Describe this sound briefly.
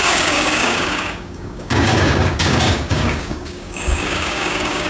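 4050-size brushless outrunner motor driving a small homemade pump, throttled from an RC transmitter. It whirrs at low speed.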